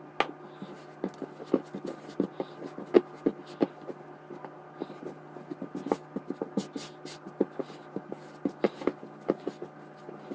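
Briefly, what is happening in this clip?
Hands kneading bread dough on a floured stone countertop: many soft, irregular pats and presses of the dough against the counter.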